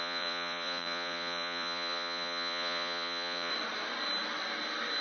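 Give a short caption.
Vacuum cleaners running steadily with a whine, their nozzles and brush attachments being drawn over cats' fur.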